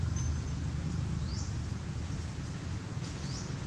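A bird's short, high, rising chirp, repeated about every two seconds, over a steady low hum.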